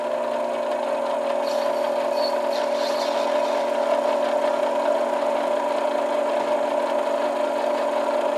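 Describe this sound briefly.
Benchtop metal lathe switched on with a click.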